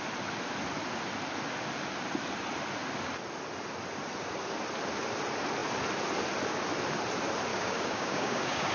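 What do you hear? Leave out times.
Shallow river running over stones: a steady rushing, babbling water sound.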